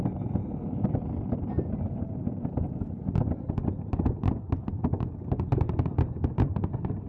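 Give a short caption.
Fireworks display.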